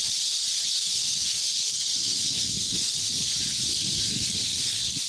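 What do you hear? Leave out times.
Chorus of cicadas buzzing in a continuous, loud, hiss-like drone, with an irregular low rumble underneath.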